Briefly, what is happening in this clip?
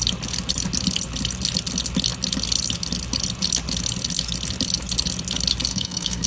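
A thin stream of water running from a kitchen faucet's pull-down spray head, spattering and dripping steadily as a cat laps at it with its tongue.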